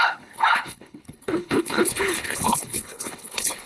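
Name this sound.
dog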